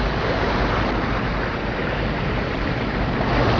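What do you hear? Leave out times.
Water washing and churning against the hull of the Windermere cable ferry as it is hauled across the lake on its cable.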